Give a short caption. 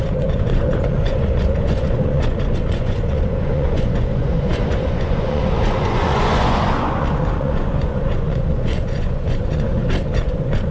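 Wind rumbling on the microphone of a moving bicycle.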